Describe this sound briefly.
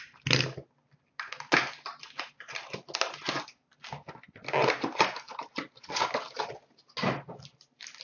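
Cardboard box and pack wrapper of a 2017-18 Upper Deck SP Game Used hockey box being torn open by hand, with crinkling packaging and cards being handled. It comes as an irregular run of short rips and rustles.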